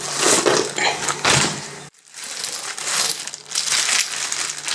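Metal padlocks and lock cylinders clinking against each other as they are handled, with rustling of cardboard and plastic bags. The sound breaks off for an instant about two seconds in.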